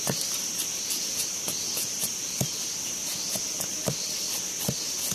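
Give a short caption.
Long knife chopping and cutting a bamboo stick against a log: irregular sharp knocks, over a steady high drone of forest insects.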